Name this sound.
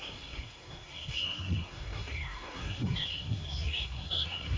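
bird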